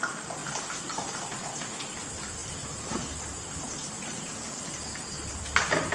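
Two rabbits chewing soft soursop fruit: small, quick, irregular munching clicks over a steady background hiss, with a louder cluster of clicks about five and a half seconds in.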